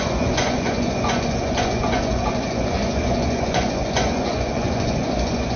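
Hampton Bay Gazebo Plus 52-inch ceiling fan running on high: a faint steady whoosh of moving air and motor hum, with light ticks, several in the first two seconds and two more about four seconds in.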